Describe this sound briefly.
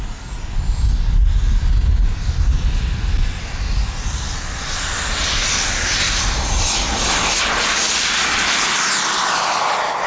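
Twin model jet turbines of a large RC A-10 Warthog running at high power through a take-off roll and climb.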